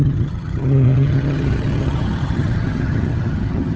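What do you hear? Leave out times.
BMW E92 coupe engines revving and accelerating away.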